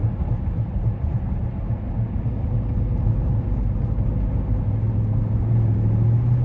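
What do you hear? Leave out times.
Dodge Charger SRT's V8 and road noise heard from inside the cabin while cruising. The engine note rises in pitch several times as the car accelerates.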